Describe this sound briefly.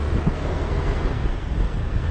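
Motor scooter running steadily at road speed, with wind rushing over the microphone.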